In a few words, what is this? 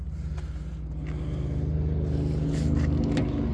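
car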